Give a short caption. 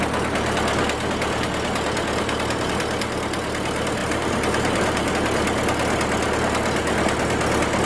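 A boat's engine running steadily, heard from aboard the moving boat, with a constant rushing noise over the low engine drone.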